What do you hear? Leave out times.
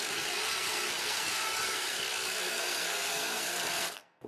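Cordless impact driver with a 9/16 socket hammering 3/8 thread-cutting bolts into a truck frame through a skid bracket. It runs in three long stretches with short pauses and a couple of brief spurts between.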